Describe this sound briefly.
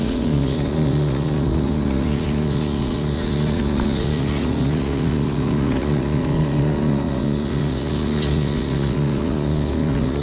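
A motorized sprayer running steadily with an even hum, and a hiss of spray from the metal lance that swells and fades as it is swept over the chili plants.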